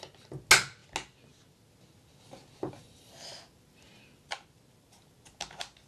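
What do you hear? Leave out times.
Clicks and knocks of the Kriss Vector's takedown pins being pushed into the receiver and the gun being handled during reassembly.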